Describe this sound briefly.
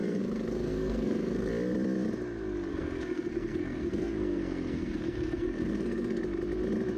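KTM dirt bike engine running under way, its revs rising and falling again and again as the throttle is opened and closed.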